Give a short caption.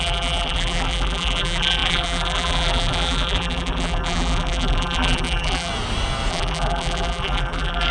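Handheld rotary tool with a grinding-stone bit running at high speed, grinding out the inner bore of a rubber fuel-injector seal. Its whine wavers up and down in pitch as the bit presses into the rubber and eases off.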